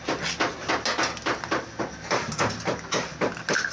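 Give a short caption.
Plastic and metal parts of an electric fuel pump assembly being handled and fitted back into a car's fuel tank: a run of sharp clicks and knocks.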